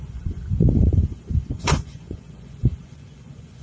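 Soft, low, muffled thumps and rustling, with a sharp click about two seconds in and a smaller knock near three seconds.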